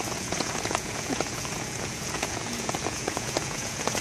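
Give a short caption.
Steady rain falling, with many separate drops ticking close by.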